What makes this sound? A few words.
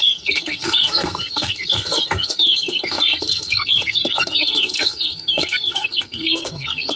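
bird chicks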